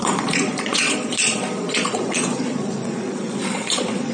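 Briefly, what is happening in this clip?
Metal spoon clinking and scraping against a bowl of kheer while a person eats, with mouth sounds of eating: a scattered series of sharp clicks.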